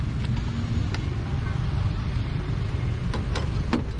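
Metal ladle clinking and knocking against a steaming pot of broth a few times, mostly near the end, over a steady low background rumble.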